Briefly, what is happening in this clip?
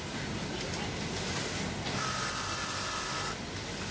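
Brother two-needle industrial lockstitch sewing machine stitching a short run.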